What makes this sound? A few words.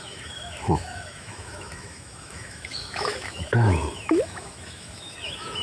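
human voice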